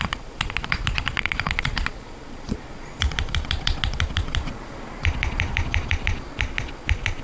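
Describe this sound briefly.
Typing on a walnut-cased Tofu60 mechanical keyboard with factory-lubed Gateron Oil King linear switches, a steady run of fast keystrokes.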